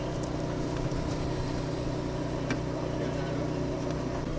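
Steady low hum of a running engine, even and unchanging.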